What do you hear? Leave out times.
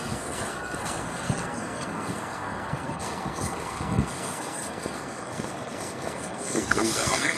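Wire cutters snipping through HVAC control wires with sharp clicks, among rustling and knocking as the wires and cutters are handled.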